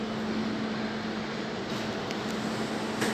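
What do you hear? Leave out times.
Barcelona Metro Line 10 automatic train running into an underground station and braking to a stop.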